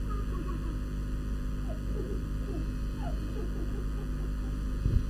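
Steady electrical hum on the recording, with a scatter of faint short falling chirps in the middle.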